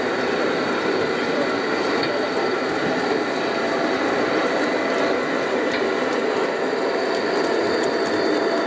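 Gauge 1 (1:32) model train running on metal track: a steady rumble of wheels and electric motor hum, growing slightly louder near the end as the locomotive and its coaches pass close.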